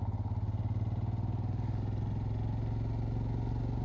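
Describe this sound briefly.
Royal Enfield Himalayan's single-cylinder engine running steadily under way, heard from the rider's seat.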